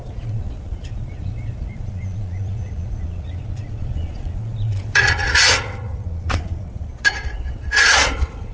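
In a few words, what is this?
spatula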